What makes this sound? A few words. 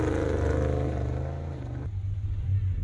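race truck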